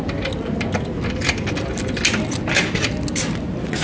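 A bunch of keys jangling and clicking, with two sharper metallic clicks about half a second apart a little past halfway.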